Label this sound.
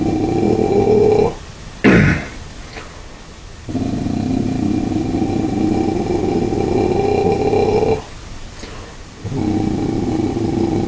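voice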